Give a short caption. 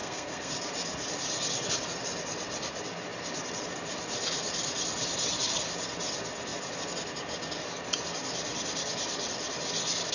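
Paintbrush bristles scratching acrylic paint across a sheet of Tyvek: a faint, steady rubbing made of many quick back-and-forth strokes.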